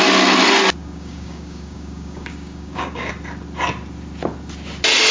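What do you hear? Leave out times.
A belt grinder runs with a steel sword blade pressed against the abrasive belt.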